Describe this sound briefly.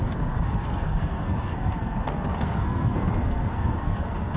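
Steady low rumble of wind buffeting the microphone of a head-mounted action camera, with a few faint ticks from handling.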